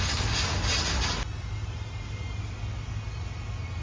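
Newspaper masking paper crinkling and rustling as it is pressed and taped onto a motorhome's front cap, over a steady low hum. The rustling cuts off suddenly about one and a half seconds in, leaving only the hum.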